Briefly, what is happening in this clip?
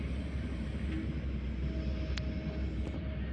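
Steady low rumble of diesel earthmoving machinery, an excavator and dump trucks working at a distance.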